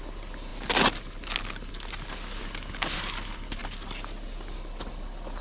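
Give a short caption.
Footsteps and handling noises: scattered short clicks, rustles and crinkles of paper.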